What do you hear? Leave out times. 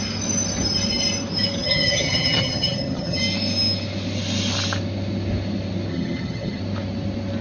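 ER2K electric multiple unit moving slowly along a platform: a steady low hum.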